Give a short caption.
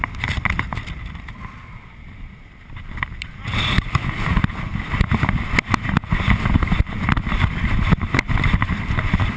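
Storm wind buffeting the camera microphone, a loud irregular low rumble, with frequent knocks from the camera being handled.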